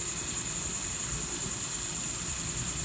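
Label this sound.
background noise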